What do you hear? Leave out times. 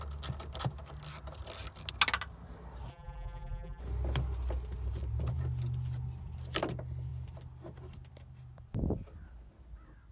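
A wrench ratcheting in quick runs of metallic clicks as the power antenna motor's mounting bolts are backed out.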